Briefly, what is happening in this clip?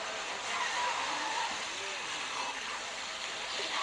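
Busy street-market ambience: background voices and a steady wash of crowd and stall noise, with a few short knocks.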